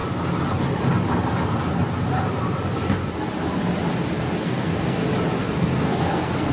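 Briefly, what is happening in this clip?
Wire drawing line running: a loud, steady mechanical rumble and rattle.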